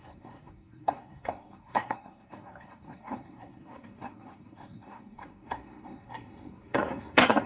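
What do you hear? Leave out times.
A screwdriver working the screws of a plastic portable radio's case and the radio being handled and set down on a wooden bench.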